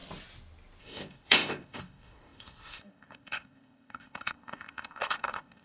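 Double-sided tape being laid on wooden pieces, pressed down and trimmed with a utility knife: irregular handling and rustling with one sharp rustle about one and a half seconds in, then a run of short crackles and clicks over a faint steady hum in the second half.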